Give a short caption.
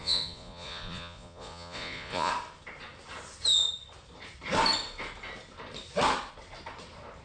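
Gloved punches landing on a hanging heavy bag.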